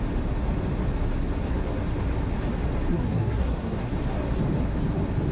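Metra commuter train car under way, heard from inside the passenger car: a steady, even running noise of wheels on rail, strongest in the low end.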